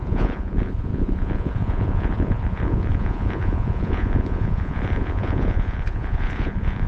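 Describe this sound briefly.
Steady wind noise buffeting the microphone, with frequent small rattles and clicks throughout.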